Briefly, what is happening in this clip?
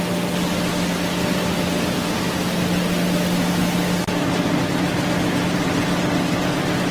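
Peanut shelling and grading line running: a steady low machine hum under an even rushing noise from the vibrating grading screens and conveyors.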